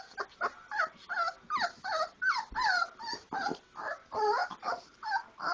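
Four-week-old Labrador retriever puppies whining, in a quick string of short, high calls that bend up and down in pitch, several a second.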